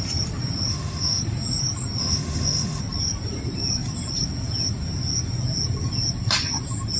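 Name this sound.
cricket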